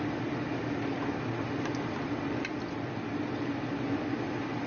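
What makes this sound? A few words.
pouring liquid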